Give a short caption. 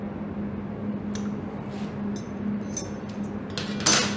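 Light clicks and small metallic clinks of hands working the ignition coil pack and its leads on a motorcycle engine.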